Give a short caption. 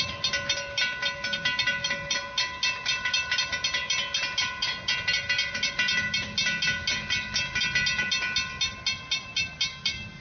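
Railroad grade-crossing warning bell ringing with rapid, evenly spaced strikes, warning of an approaching train while the crossing gates lower.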